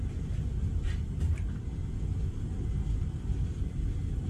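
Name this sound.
engine cranking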